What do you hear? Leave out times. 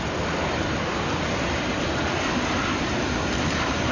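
Steady engine drone of a boat running on open water, with wind buffeting the microphone and water noise.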